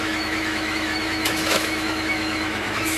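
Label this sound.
engine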